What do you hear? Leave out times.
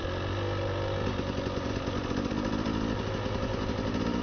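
Dirt bike engine running under way, its revs climbing and dropping back a few times, with wind rushing past the microphone.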